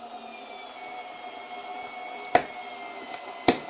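Parkside PAS D5 4 V cordless screwdriver, fitted with its torque-adjustment attachment, running steadily as it drives a screw, its whine sagging slightly in pitch under load. Two sharp clicks come about two and a half and three and a half seconds in.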